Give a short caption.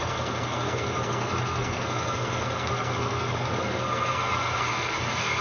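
Vertical bandsaw running steadily with a whine of several steady tones, cutting small black Delrin parts free of their carrier strip.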